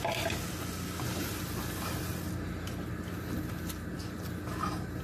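Grated carrots and freshly added milk cooking in a steel pot, giving a steady faint sizzle, while a wooden spoon stirs through them with a few soft ticks. A single sharp knock comes just after the start.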